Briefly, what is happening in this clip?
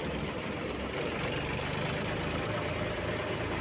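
A Surya threshing machine running off a Mahindra 295 DI Turbo tractor: the tractor engine and the spinning thresher and blower make a loud, steady mechanical noise with a humming tone.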